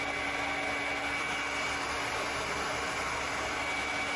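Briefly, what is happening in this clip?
Handheld hair dryer running continuously, a steady rush of blown air with a constant high whine from its fan motor.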